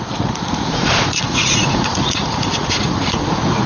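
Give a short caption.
Wood fire crackling in a small folding steel twig stove, with several sharper metal clinks as a folded steel Hexamine-stove frame is handled and set on top of the stove.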